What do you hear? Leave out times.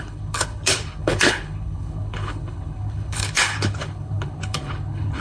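Scattered light clicks and taps, irregularly spaced, from hands handling a plastic pot and orchid potting material while repotting a phalaenopsis, over a faint steady low hum.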